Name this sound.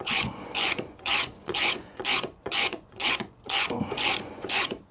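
ratchet wrench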